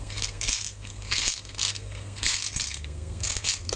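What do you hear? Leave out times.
Lego model of a No-Limit fairground ride working.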